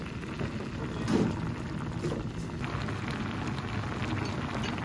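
Kimchi stew broth with ramen noodles boiling hard in a pot: a dense, steady bubbling and popping, with one louder moment about one and a half seconds in.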